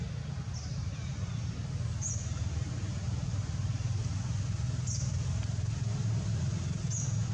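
Steady low rumble, with four short high chirps spaced about two seconds apart.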